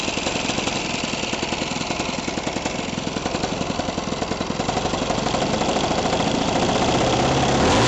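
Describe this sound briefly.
Modified Honda GX200 single-cylinder four-stroke engine on a go-kart, running steadily and loudly.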